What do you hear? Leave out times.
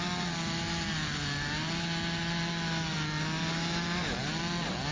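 Top-handle chainsaw cutting through a dead pine trunk: at high revs, its pitch dips and recovers as the chain bogs in the cut.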